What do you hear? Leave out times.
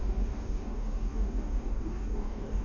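Steady low rumble of a car driving, its engine and tyre noise heard from inside the cabin.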